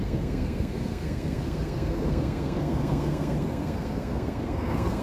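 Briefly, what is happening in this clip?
Tow truck's engine running steadily with a low hum, under a continuous even noise.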